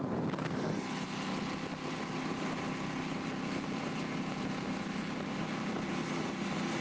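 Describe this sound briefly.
Supercharged jet boat engine running hard and steady at speed, with rushing water spray and wind.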